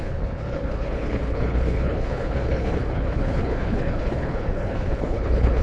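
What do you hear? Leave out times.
A 250 cc single-cylinder motorcycle engine running on the move, with road and wind noise.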